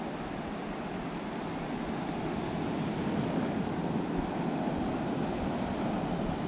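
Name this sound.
ocean waves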